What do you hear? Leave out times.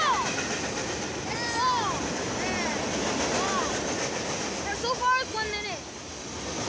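Long CSX freight train passing close by: a steady rumble of wheels on rail with clickety-clack over the joints. Many short squeals rise and fall in pitch throughout.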